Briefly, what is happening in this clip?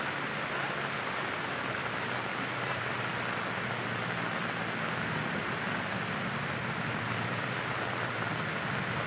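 Floodwater rushing through a street in heavy rain.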